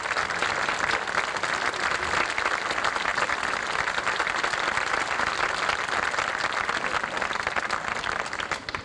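Audience applauding: dense, steady clapping that thins out and dies away near the end.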